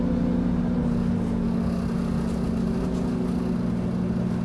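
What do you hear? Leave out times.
Scania CN230UD OmniCity double-decker bus engine and driveline heard from inside the lower deck as the bus drives.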